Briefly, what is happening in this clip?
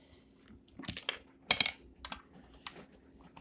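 Onion being grated on a stainless steel box grater: short, irregular scraping strokes.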